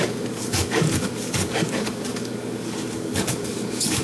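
A kitchen knife sawing through the top of a fresh pineapple: faint, uneven crunching and scraping strokes, a few per second.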